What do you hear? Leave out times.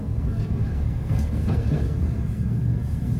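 Passenger train running on the rails: a steady low rumble with irregular clicks and clatters of the wheels over the track, heard from inside the train.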